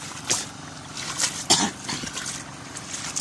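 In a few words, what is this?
wading footsteps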